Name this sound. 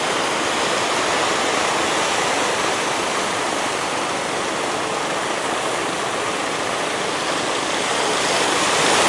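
surf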